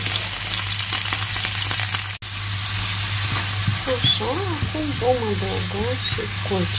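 Small peeled shrimp sizzling and crackling in hot oil in a nonstick frying pan while being stirred with a spatula; the sizzle is steady, with a momentary break about a third of the way in.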